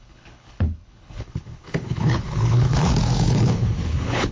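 A blade slitting the packing tape along a large cardboard shipping box. A thump comes about a second in, then a loud, rough, continuous scraping for a couple of seconds with a heavy low rumble from the box, which stops suddenly near the end.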